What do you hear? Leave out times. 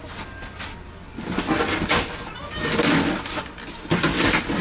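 Plastic drawer cabinet being handled, its drawers knocked and slid: a series of separate plastic clatters and knocks.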